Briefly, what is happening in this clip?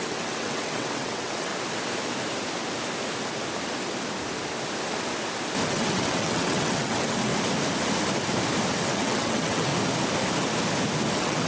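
River water rushing steadily.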